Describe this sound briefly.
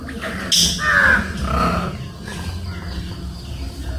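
A run of five short, harsh animal calls in quick succession.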